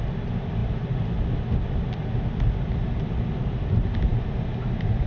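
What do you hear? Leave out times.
Steady low rumble of a car driving, road and engine noise heard from inside the cabin.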